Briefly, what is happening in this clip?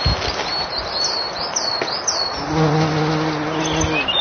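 Common carder bumblebee buzzing in flight, a low droning hum that comes and goes as it moves about.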